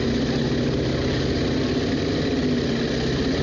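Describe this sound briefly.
The twin supercharged GM 598-cubic-inch big-block V8s of a 1998 Cigarette Racing Top Gun 38 offshore powerboat, running loud and steady at an even pitch with no revving.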